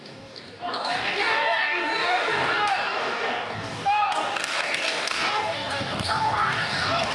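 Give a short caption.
Live sound of an indoor basketball game: the ball bouncing on the hardwood amid players' shouts and chatter, echoing in a large gym hall.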